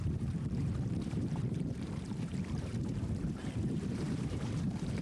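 Wind rumbling on the microphone over running water, with a hooked salmon splashing as it thrashes at the surface beside the boat.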